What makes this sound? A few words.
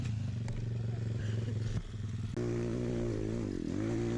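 dirt bike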